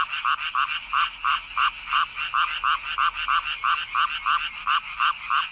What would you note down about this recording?
frogs in a drain rockin' Chuncheon at the midnight hour